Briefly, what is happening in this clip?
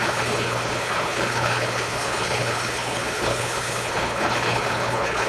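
Foley Belsaw Sharp-All knife grinder's motor and wheel running with a steady hum.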